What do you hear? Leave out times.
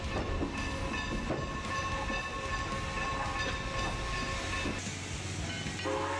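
Steam locomotive whistle blowing long held blasts: one sustained blast, a brief break.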